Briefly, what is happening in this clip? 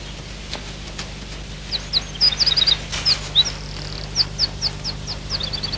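Wild songbirds singing.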